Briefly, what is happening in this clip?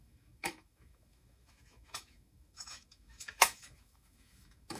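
Tascam 103 cassette deck being handled: front-panel buttons clicking, the cassette door opening, a tape going in and the door pushed shut. It comes as a string of separate clicks and clunks.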